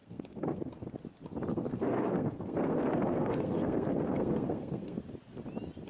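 Wind buffeting the camera microphone: a rushing noise that comes up loud about two seconds in and drops away shortly before the end.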